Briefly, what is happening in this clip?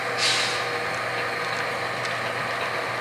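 HO scale model train moving slowly: the sound decoders of three consisted GP40-2 diesel locomotives run steadily as they shove a cut of tank cars along the track.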